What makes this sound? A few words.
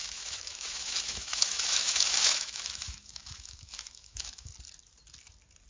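dry leaves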